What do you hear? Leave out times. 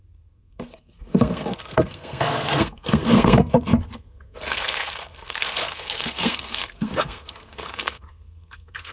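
Objects being handled and set down.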